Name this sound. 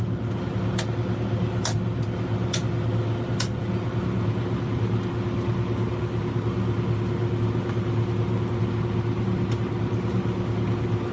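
machine hum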